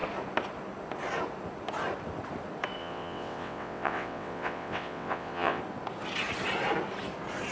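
Chalk on a blackboard: a run of short taps and ticks as symbols are written, then longer scraping strokes near the end as lines are drawn around the equation.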